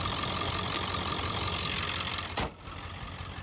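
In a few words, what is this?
diesel engine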